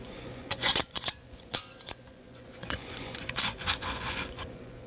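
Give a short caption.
Shutter of a 1950s David White Stereo Realist stereo camera being worked and fired: a series of small sharp mechanical clicks from the controls.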